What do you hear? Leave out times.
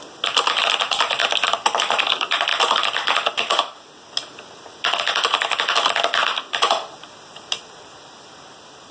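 Typing on a 1988 Cherry G80-1000 keyboard fitted with clicky, tactile Cherry MX Blue switches.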